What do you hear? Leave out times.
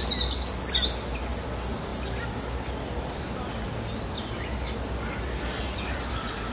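Crickets chirping in a steady run of rapid, even pulses.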